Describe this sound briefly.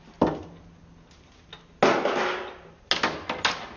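Muck spreader flail chains clanking against steel as they are handled: four metallic clanks.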